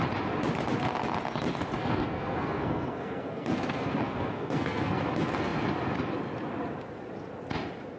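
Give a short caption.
Fireworks display: aerial shells bursting one after another, a dense run of booms and crackle.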